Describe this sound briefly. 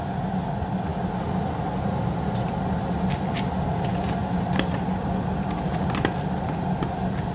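Glass electric kettle heating water, a steady hum.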